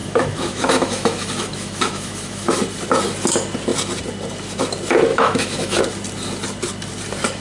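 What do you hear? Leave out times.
A coffee-maker carafe being scrubbed inside with a sponge over a stainless-steel sink. Irregular knocks, clatter and rubbing come from the carafe against the sink and the utensils.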